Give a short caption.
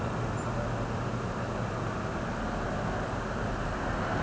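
Steady road-vehicle rumble and traffic noise.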